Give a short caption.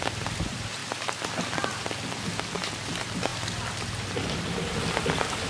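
Steady rain falling on the surface of a pond: an even hiss dotted with many separate drop ticks.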